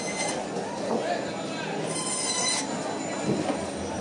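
Electric band saw running steadily while cutting silver carp into steaks, its blade giving a shrill high squeal twice, near the start and again about halfway through, as the fish is pushed through.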